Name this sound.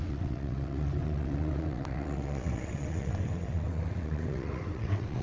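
car engine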